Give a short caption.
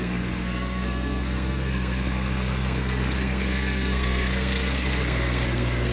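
Diesel engines of heavy earthmoving machines running together.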